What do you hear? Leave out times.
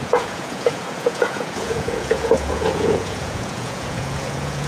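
Large kitchen knife cutting through a baked herb-and-egg dish in a clay pan.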